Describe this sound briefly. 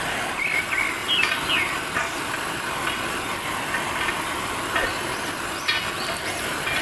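Gas cutting torch flame hissing steadily as it heats a steel pipe for bending, with a few short clusters of high ticks now and then.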